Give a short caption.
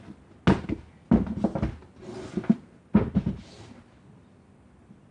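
Paperback books dropped one after another onto a tabletop.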